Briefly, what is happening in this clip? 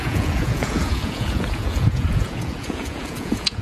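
Wind blowing across the microphone, an uneven low rumble with a few faint clicks.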